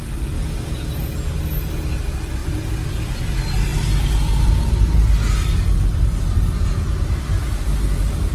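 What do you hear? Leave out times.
Bus on the move, heard from on board.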